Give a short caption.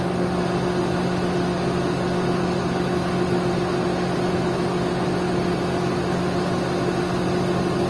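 Mobile crane's diesel engine running steadily.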